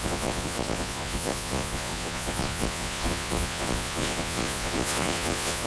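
Rain falling on a glass roof and windows: a steady hiss with many separate drops ticking against the glass.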